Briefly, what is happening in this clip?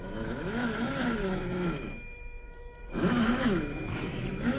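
1:10-scale Reely Free Men RC rock crawler's electric motor and geared drivetrain whining as it crawls, the pitch rising and falling with the throttle.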